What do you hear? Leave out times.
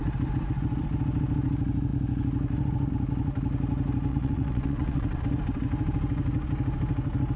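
Ducati Panigale R's V-twin engine through an Akrapovic titanium full exhaust, heard from the rider's seat, running at steady low revs while the bike rolls slowly.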